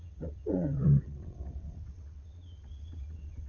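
Lioness giving one short contact call about a second in, falling in pitch, with a brief lead-in sound just before it.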